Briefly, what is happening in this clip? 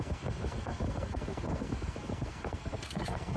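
Wind buffeting the phone's microphone.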